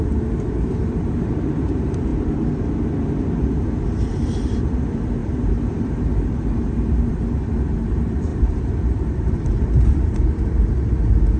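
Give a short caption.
Cabin noise beside a Boeing 737 MAX 8's CFM LEAP-1B turbofan at taxi power: a steady low rumble with a hum of engine tones as the airliner taxis.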